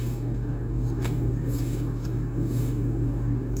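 A steady low hum, with faint handling of trading cards: a light tick about a second in and another just before the end as a card is picked up.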